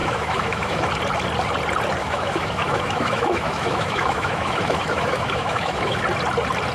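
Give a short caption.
Small shallow creek trickling and babbling over a low riffle of stones, a steady flow with small splashes scattered through it.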